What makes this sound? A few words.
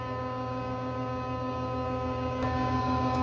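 electrical hum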